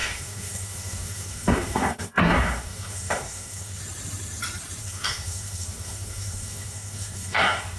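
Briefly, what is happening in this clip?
Kitchen clatter of pots, lid and utensils clinking at the stove over a steady low hum.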